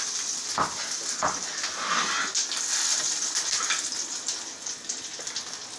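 A kitchen knife chopping on a cutting board in a few separate knocks, over a steady high hiss.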